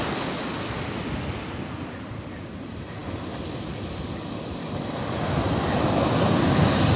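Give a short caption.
Storm surf on the Black Sea breaking and washing up a pebble beach.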